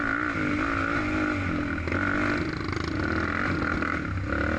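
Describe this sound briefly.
Suzuki LTZ 400 quad's single-cylinder four-stroke engine running along a trail, revving up and down with throttle changes. Knocks and rattles come from the bumpy ride.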